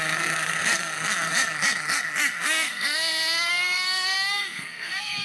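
Redcat Aftershock 3.5 RC truck's small nitro engine idling steadily, then blipped up and down several times, then revving in one long rising pull as the truck accelerates away. The revs drop off and carry on fainter in short blips near the end.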